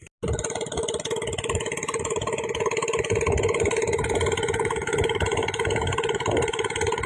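Small single-cylinder gasoline engine running steadily, belt-driving a power sprayer pump, with a fast even firing beat and a steady hum.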